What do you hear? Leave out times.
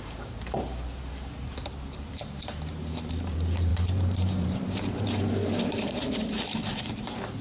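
Scattered small metal clicks and taps as a neutral switch is fitted by hand and its screws are turned with a screwdriver into an aluminium motorcycle crankcase, over a faint low hum.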